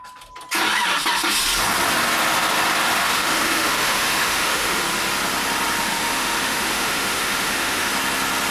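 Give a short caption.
Jeep 3.6-litre V6 engine cranked on power from a LiPo jump-starter pack alone, with the car's own battery disconnected.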